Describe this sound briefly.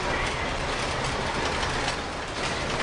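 Inside a Scania L94UB city bus under way, heard from the front: the rear-mounted Scania DC9 9-litre six-cylinder turbo diesel running steadily with its turbo audible, over road noise. Frequent body rattles and clunks run through it.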